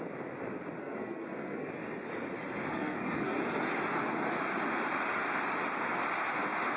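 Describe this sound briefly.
Twin turbofan jet engines of a Boeing 767-200ER during its landing rollout.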